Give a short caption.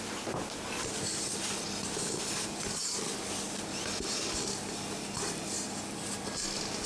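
Kitchen handling sounds as a lid comes off a bowl of risen yeast dough and the dough is tipped out onto a floured wooden board: scattered soft clicks, knocks and rustles.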